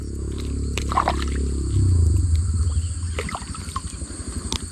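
A low motor drone that swells about two seconds in and then settles into a fast, even low pulsing, with a steady high insect buzz above it and a few short clicks.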